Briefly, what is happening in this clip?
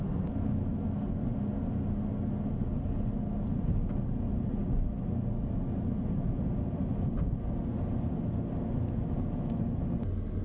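Vehicle engine and road noise heard from inside the cabin while driving at a steady speed, the engine note shifting a little now and then.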